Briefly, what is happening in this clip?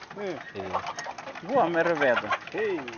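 Doves cooing in a coop: a few drawn-out coos that rise and fall in pitch.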